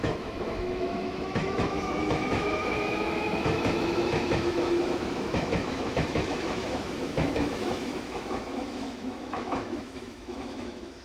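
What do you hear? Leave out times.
Nankai 8300 series electric train accelerating, its inverter-driven traction motors whining in several tones that rise steadily in pitch, with wheels clicking and clattering over rail joints.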